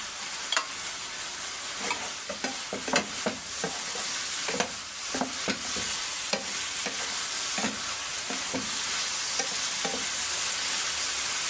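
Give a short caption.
String beans, carrots and eggplant sizzling in a frying pan while a wooden spatula stirs and scrapes them.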